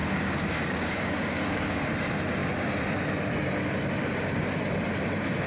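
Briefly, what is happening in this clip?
Versatile 305 tractor's engine pulling a Case IH 8575 big square baler in work: a loud, steady drone of engine and baler machinery.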